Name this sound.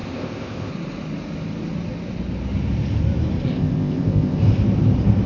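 car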